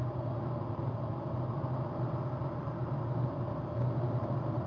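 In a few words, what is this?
engine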